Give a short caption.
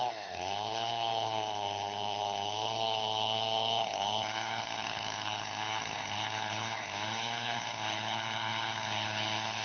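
Stihl two-stroke chainsaw ripping lengthwise along a timber beam.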